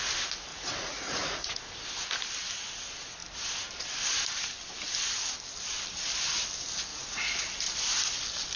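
Campfire embers hissing and crackling as a still partly frozen sirloin steak is laid directly on the glowing coals to sear. Sharp crackles stand out now and then over a steady hiss.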